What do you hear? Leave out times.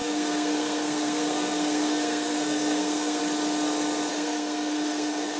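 Boxford BUD lathe running steadily, its motor and spindle giving a constant hum, while a drill bit bores into brass stock held in the chuck.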